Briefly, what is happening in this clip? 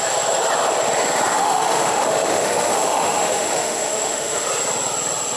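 Outdoor ambience: a steady high insect whine.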